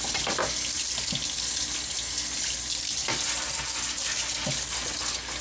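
Kitchen faucet running steadily into a stainless steel sink, with a few light knocks as a plastic sponge-and-soap holder is scrubbed with a dish brush under the stream.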